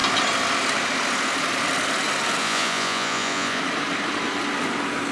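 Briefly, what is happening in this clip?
Diesel farm tractor engines working under load as they pull reversible ploughs through stubble.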